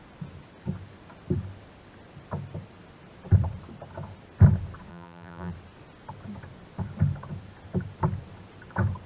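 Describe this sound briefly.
Water lapping against a plastic fishing kayak's hull.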